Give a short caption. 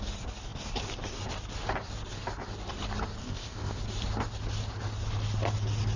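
600-grit sandpaper rubbed by hand over a plastic car headlight lens, wet-sanding off the yellowed oxidation: a steady scratchy rubbing of back-and-forth strokes.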